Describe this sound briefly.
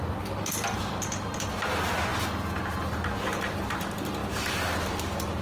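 Scattered light clicks and metal clinks of a hand tool and compression-tester hose fitting being worked at the cylinder head of a bare Audi 2.7 TDI V6 diesel engine, over a steady low hum.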